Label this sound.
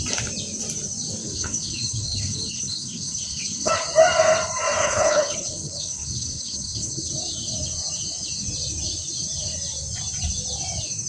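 rooster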